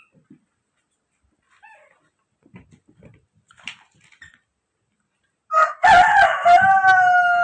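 A rooster crows loudly about five and a half seconds in: one long call that sags slightly in pitch at the end, after a few faint taps and rustles.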